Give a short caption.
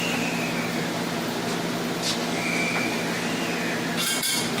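A marker pen drawing on a paper easel pad: faint, thin, high squeaky strokes.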